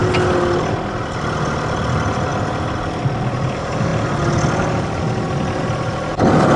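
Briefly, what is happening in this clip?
John Deere 1-series sub-compact tractor's three-cylinder diesel engine running steadily while the front-loader grapple works a brush pile.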